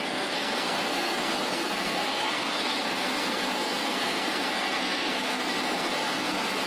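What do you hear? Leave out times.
Roland Favorit RFOB offset press running as a UV coating machine together with a conveyor UV drying tunnel and its cooling fans: a loud, steady machine noise with a thin, steady high whine.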